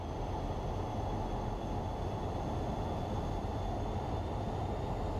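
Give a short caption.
Rolls-Royce Derwent 8 centrifugal-flow turbojet running: a steady high whine over a deep rumble.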